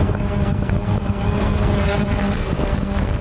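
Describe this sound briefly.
DJI Phantom quadcopter's motors and propellers humming, picked up by the onboard GoPro.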